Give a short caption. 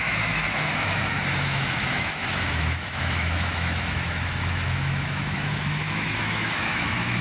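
Street traffic: a city bus and cars running past.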